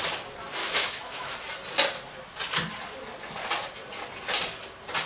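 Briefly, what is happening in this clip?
Bok choy leaves being snapped off the stalk by hand.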